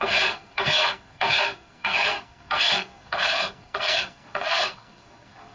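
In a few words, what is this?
knife scraping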